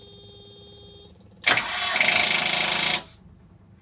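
Westerbeke marine diesel generator's starter failing to turn the engine over. A steady electric whine stops about a second in, then a loud burst of rapid ticking from the starter lasts about a second and a half and cuts off. The ticking is typical of a starter on a battery too weak to crank, and the start battery later tests at only 63 cold cranking amps.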